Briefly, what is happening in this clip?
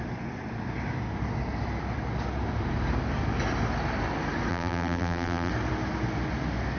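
Road traffic at a junction: articulated trucks and cars driving through, their diesel engines rising and falling in pitch as they pull away and accelerate, over steady tyre and engine noise.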